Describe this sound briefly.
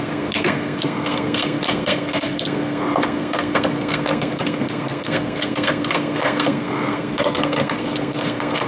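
Small Phillips screwdriver loosening the screws of a Dell Inspiron 1525 laptop's plastic bottom cover: irregular light clicks and taps as the driver tip seats and turns the screws.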